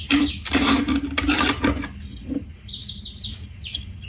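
Baby chicks peeping, with a few short high peeps about three seconds in. Under them, soft clicks and a low hum in the first half.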